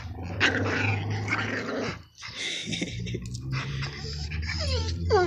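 Pocket bully dogs growling low, then whining in short cries that fall in pitch, starting about four and a half seconds in.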